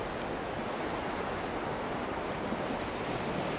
Spitham, in the woods near the sea
Morning, forest, beach, sea